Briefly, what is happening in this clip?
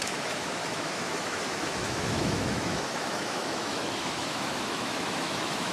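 Fast river rapids rushing steadily.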